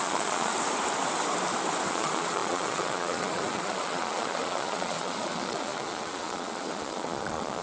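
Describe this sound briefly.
Shallow mountain stream running over rocks, a steady rushing of water.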